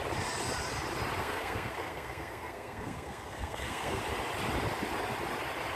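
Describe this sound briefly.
Seaside ambience: a steady wash of surf, with wind buffeting the microphone in low rumbling gusts.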